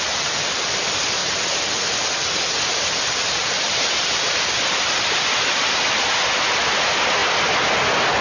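Steady, loud rush of air over a smartphone taped to the side of a climbing model rocket, heard as a continuous even hiss.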